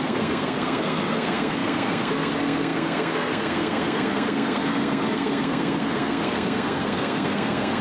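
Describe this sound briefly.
Giant wooden noria waterwheel turning, with a steady rush of water pouring and splashing off its paddles.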